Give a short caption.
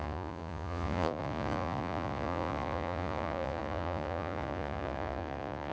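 Heavy diesel earthmoving machinery running steadily under work, its engine note holding with small shifts.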